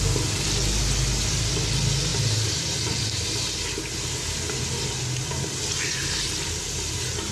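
Beef pieces sizzling steadily in hot oil in an aluminium pressure cooker while being stirred with a wooden spoon, browning the meat.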